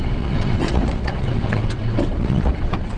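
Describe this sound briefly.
Car engine and road noise from a vehicle moving slowly, a steady low rumble whose pitch rises and falls a little.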